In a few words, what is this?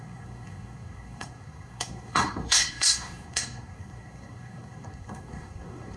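handling clicks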